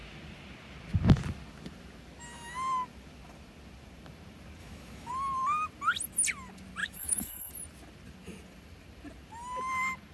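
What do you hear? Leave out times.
Young long-tailed macaques giving short, rising coo calls, one after another.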